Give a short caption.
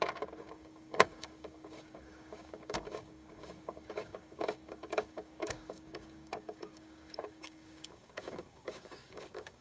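Hand screwdriver starting a Torx screw into a truck's door-mirror mount: scattered small clicks and taps.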